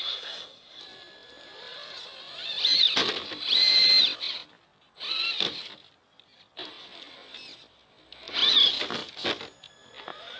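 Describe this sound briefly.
Traxxas TRX-4 RC crawler's brushed electric motor and geared drivetrain whining, its pitch rising and falling with the throttle.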